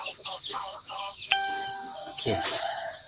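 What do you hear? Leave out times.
Chickens clucking in short, repeated calls.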